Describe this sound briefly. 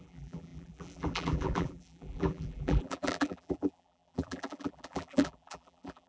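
Handling knocks, thumps and scrapes of a window air conditioner's casing being pushed and fitted into a wall opening.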